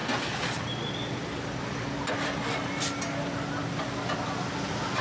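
Metal spatula scraping and tapping on a crepe griddle: a few sharp clicks, the loudest about two seconds in. Under it runs a steady hum like street traffic.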